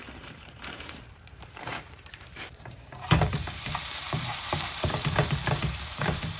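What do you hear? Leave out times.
A utensil beating egg in a ceramic bowl, clicking against the bowl with short ringing tones.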